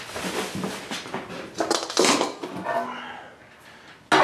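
Loose wood shavings rustling and pattering as handfuls are scooped from the bale bag and dropped into a plastic tote. Near the end comes a sudden louder clatter with a brief ring as a metal cookie tray is handled.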